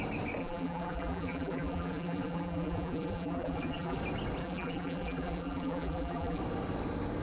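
Steady outdoor background of insects buzzing, with a few faint short bird chirps and one or two tiny clicks.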